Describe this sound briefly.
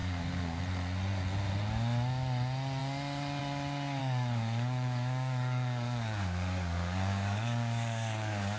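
Stihl MS880 two-stroke chainsaw on a chainsaw mill ripping a slab from a wide willow log. The engine runs continuously, its pitch repeatedly dropping and rising again as the cut loads it.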